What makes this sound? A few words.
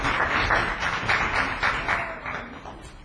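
applause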